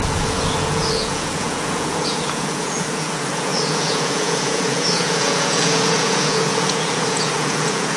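Steady low background hum with faint scattered clicks and taps of small carburetor parts being handled and fitted, and a couple of sharper clicks near the end.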